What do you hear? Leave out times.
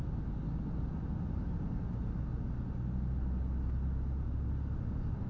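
Steady low rumble of a running engine, with a deep hum that shifts slightly in pitch now and then.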